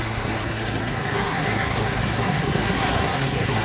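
An engine running steadily, a low hum that grows slightly louder over the few seconds.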